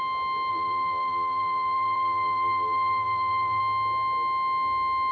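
NOAA Weather Radio 1050 Hz warning alert tone from a RadioShack weather radio's speaker: one steady, loud, high tone that cuts off suddenly near the end. The tone is the signal that a warning message follows, here a severe thunderstorm warning.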